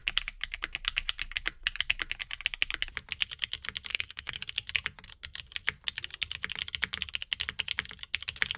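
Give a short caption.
Custom mechanical keyboards typed on steadily in a sound test, a fast run of sharp key clicks, including a Geonworks F2-84 with Cherry Nixie switches built plateless and with a POM plate. The sound breaks off for short gaps several times between takes. The plateless build is quieter and lets the FR4 circuit board's own sound come through, while the plated build is louder and fuller.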